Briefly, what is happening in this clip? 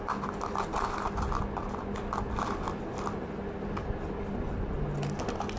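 Light clicks and crinkles from fingers handling a plastic snack cup and its peeled-back foil lid.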